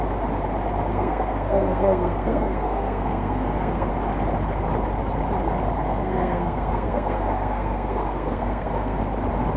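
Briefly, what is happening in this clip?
Small boat's motor running steadily underway, a constant low drone mixed with water rushing along the hull.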